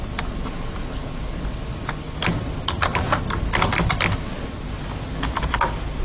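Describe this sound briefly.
Computer keyboard keystrokes.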